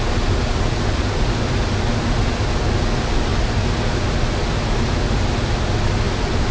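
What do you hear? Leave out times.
Waterfall pouring over a dam crest: a steady, unbroken rush of falling water.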